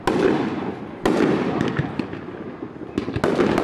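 Aerial fireworks shells bursting in the sky. There is a sharp bang about a quarter second in and another just after a second, each followed by a rumble that dies away, then a quick run of crackling pops near the end.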